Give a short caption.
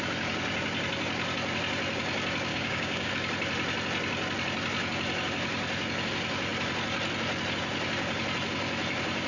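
Chinese-made 2105A two-cylinder diesel engine (the "Dong-Dong", rated 28 HP at 1500 rpm) running steadily under load as it drives a rice huller being fed with paddy, the engine and milling machinery making one loud, unchanging drone.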